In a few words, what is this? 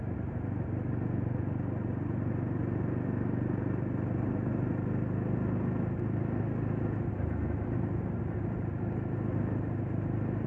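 motorcycle engine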